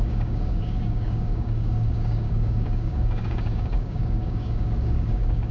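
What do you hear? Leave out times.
Airbus A330 airliner heard from inside the cabin: a continuous drone of jet engines and airflow, with a steady low hum and a fainter higher tone above it.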